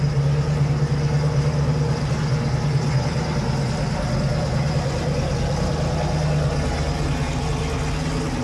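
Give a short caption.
Classic American cars' engines running at low speed as the cars cruise slowly past one after another, with a steady low engine drone throughout.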